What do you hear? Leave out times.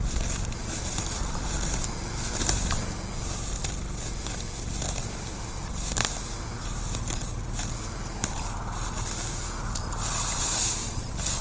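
Plastic net wrap being cut and stripped off a round hay bale: scattered sharp snips and clicks.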